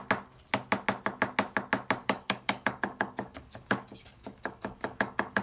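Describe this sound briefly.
Kitchen knife rapidly chopping diced purple yam on a plastic cutting board, mincing it fine.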